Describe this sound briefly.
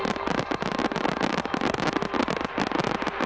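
Fireworks going off in a dense, rapid barrage: many sharp reports and crackles, one on top of another.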